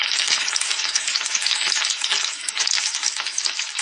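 Shredded cabbage and green capsicum sizzling as they are stir-fried in a steel kadai, with a metal spatula scraping and clicking against the pan in quick, irregular strokes.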